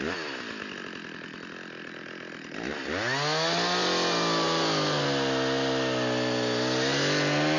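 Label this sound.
chainsaw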